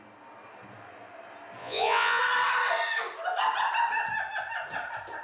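A man and a boy screaming in celebration of a goal, starting suddenly about one and a half seconds in after low background sound and going on loudly to the end.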